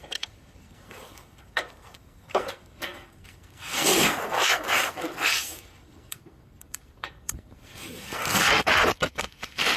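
Handling at a two-burner propane camp stove: sharp clicks and short scrapes, with louder scraping and rustling bursts, as the burner is lit and a metal mug is set on the grate.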